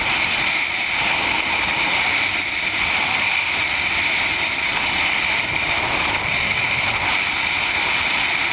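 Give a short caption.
Freefall wind rushing over a helmet camera's microphone: a loud, steady rush of air as the skydiver falls.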